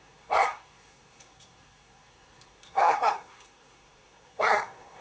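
A dog barking: a single bark, a quick double bark about three seconds in, and another single bark near the end.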